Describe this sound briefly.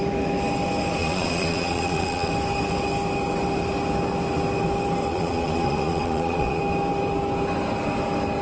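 Parked Airbus A320's auxiliary power unit running, a loud steady whine with two held tones over a constant hum.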